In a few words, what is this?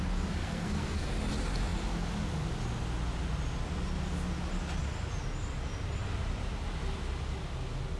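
rumble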